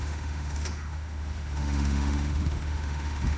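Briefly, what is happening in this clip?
Small crawler bulldozer's diesel engine running steadily under load as it pushes dirt.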